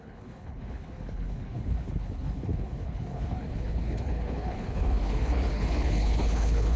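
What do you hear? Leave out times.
Class 172 Turbostar diesel multiple unit passing close by along a station platform: its underfloor diesel engines run with a steady low note over wheel-on-rail noise and rushing air. The sound swells as the cars come alongside and eases off as the train draws away.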